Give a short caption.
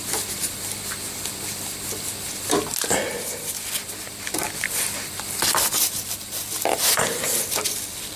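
Pliers working a cotter pin out of a cap on a car's pedal assembly: irregular metallic clicks, taps and scraping of tool on metal, with short pauses between them.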